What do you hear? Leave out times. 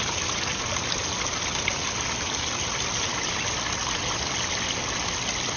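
Water trickling and splashing steadily down the small rock waterfalls of a backyard koi pond.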